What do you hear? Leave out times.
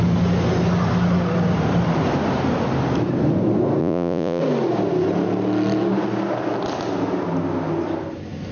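Bugatti Veyron's quad-turbocharged W16 engine running at low speed in city traffic.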